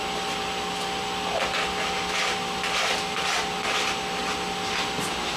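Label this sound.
foam board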